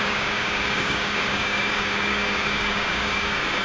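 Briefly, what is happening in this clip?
Steady background hiss and low hum, the noise floor of the microphone and room.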